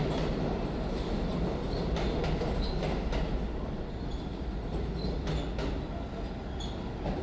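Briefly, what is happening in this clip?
New York City subway train running through the station with a heavy rumble and wheels clicking over rail joints.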